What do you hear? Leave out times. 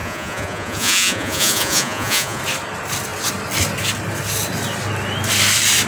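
Ginger cats hissing in a few short bursts.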